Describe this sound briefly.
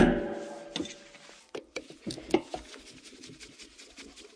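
Metal alternator parts and hand tools clinking and knocking against each other and a work surface while the alternator is taken apart: scattered sharp clicks.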